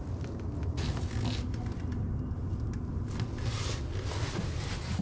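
Handling noises from a PVC toilet drain pipe and flange being worked into place: short scrapes and rustles, and one sharp knock about five seconds in, over a steady low hum.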